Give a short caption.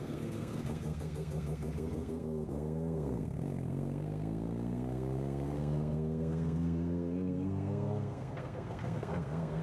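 Car engines and exhausts as cars drive out past one after another.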